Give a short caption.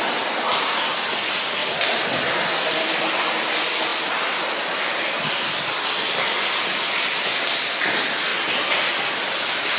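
Water falling and dripping inside a rock tunnel, making a steady, even rain-like hiss.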